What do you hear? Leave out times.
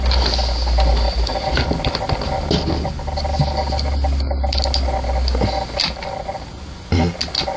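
Irregular plastic clicks, knocks and scrapes from a screw being driven into an RC buggy's plastic chassis with a screwdriver while the car is handled, over a steady faint hum.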